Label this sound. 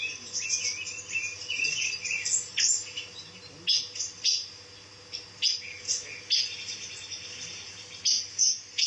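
songbird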